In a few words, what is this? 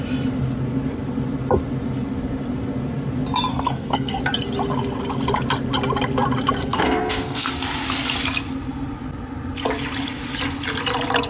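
pouring water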